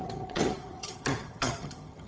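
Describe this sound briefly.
Ratchet wrench clicking in short bursts while tightening the airbag module's bolts behind a steering wheel hub.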